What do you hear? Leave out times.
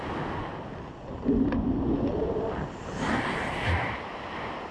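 Airflow buffeting an action camera's microphone in flight: a rushing, gusting wind noise that swells and falls.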